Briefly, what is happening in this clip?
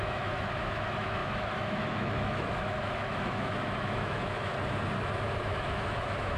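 Slasher with a large circular Kodiak saw blade and the log loader's diesel engine running steadily while logs are cut and lifted away.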